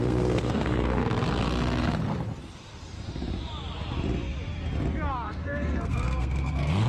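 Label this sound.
car engine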